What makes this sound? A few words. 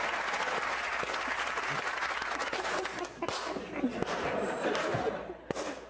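audience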